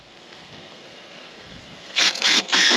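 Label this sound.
cordless drill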